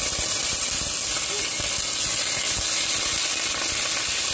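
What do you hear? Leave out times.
Chunks of raw beef searing in hot oil in an enameled cast-iron casserole: a steady sizzle.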